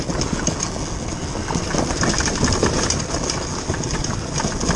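TM Racing MX250 dirt bike coasting downhill on a dirt trail with its engine off and in neutral. The knobby tyres rumble over dirt and twigs, while the chain and suspension rattle with many small knocks over the bumps. A steady high-pitched buzz runs behind it.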